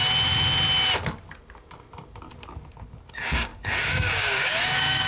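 Cordless drill-driver driving a receptacle's mounting screws into an electrical box, in two runs of motor whine that each rise in pitch and then hold steady. A couple of knocks come between the runs.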